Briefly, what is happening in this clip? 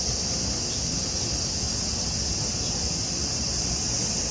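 A chorus of cicadas singing in a steady, unbroken high-pitched drone.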